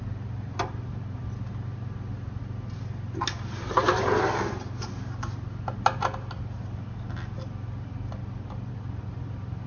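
Phillips screwdriver working screws out of a steel server chassis: a few small clicks and taps of metal on metal, with a short scraping rustle about three and a half seconds in, over a steady low hum.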